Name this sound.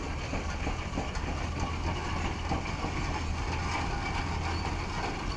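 steam tractor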